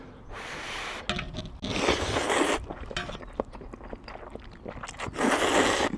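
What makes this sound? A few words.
eating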